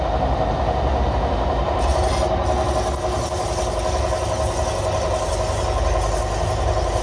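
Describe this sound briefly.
Belt-driven pillar drill running steadily with a low hum while it drills metal.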